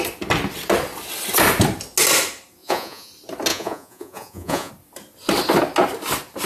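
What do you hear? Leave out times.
Cardboard box and its styrofoam and plastic packing being handled: a string of irregular rustles, scrapes and knocks.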